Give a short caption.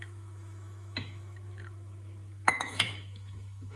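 Metal kitchenware clattering: the aluminium coffee jug of an Atomic stovetop espresso machine is set down on the stove's pan support and a stainless-steel milk jug is handled.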